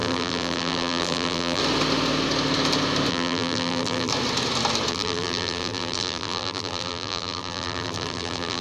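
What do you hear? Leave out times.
Concrete mixer truck's diesel engine running, its pitch rising and falling in slow swells.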